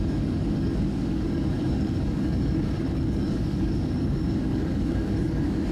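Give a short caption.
Steady cabin noise of a Southwest Airlines Boeing 737 on final approach, heard from inside the cabin: a low, even rumble of engines and airflow with a faint steady high whine above it.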